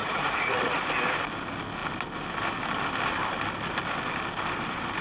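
Steady road and engine noise heard from inside a car driving in the rain, with one sharp click about two seconds in.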